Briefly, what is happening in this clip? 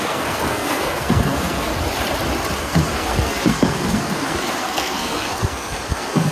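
River water rushing and splashing around a kayak, steady throughout, with a few sharper splashes or knocks here and there.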